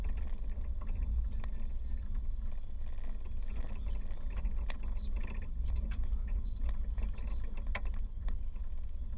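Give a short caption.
A car driving on a gravel road, heard from inside the cabin: a steady low rumble of tyres and engine, broken by scattered short knocks and rattles.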